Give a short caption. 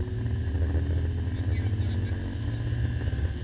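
Lamborghini Gallardo's V10 engine heard from inside the cabin, driven hard on track. Its pitch climbs in repeated rising sweeps as it accelerates and drops away under braking, over a constant heavy rumble.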